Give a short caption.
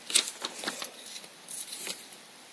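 Scissors snipping paper in a scattering of short, quiet cuts, making two small slits in a paper template.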